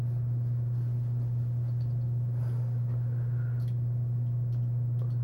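A steady low hum with a few faint clicks.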